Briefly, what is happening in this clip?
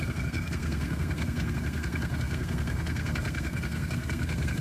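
ATV engine running in the mud.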